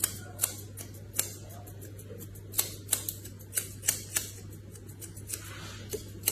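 Grooming scissors snipping the hair on a Shih Tzu's face: a dozen or so short, faint snips at irregular spacing.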